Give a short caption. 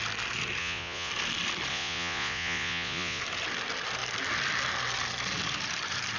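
Battery-powered Plarail toy train's small motor and plastic gears whirring steadily as the locomotive pushes a snowplow car along plastic track.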